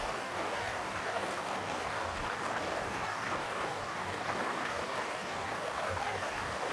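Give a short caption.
Babbling mountain stream: steady rushing water with many small splashes and gurgles.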